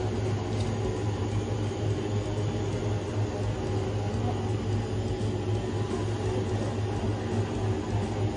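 Steady low machine hum that does not change, with a few faint clicks.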